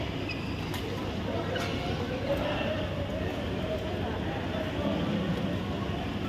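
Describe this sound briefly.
Badminton play: sharp racket hits on the shuttlecock, spaced irregularly, over a steady low rumble of the hall and faint background voices.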